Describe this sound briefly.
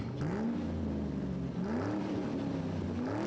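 Car engine revving, its pitch climbing in three rising sweeps.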